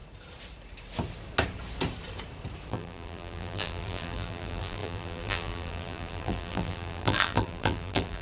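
Steel cleaver chopping through marinated goose onto a thick wooden chopping block: sharp chops, spaced out at first, then a quick run of chops in the last couple of seconds.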